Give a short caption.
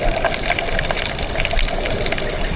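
Underwater sound picked up through a submerged camera: a steady muffled rush of water with scattered faint clicks.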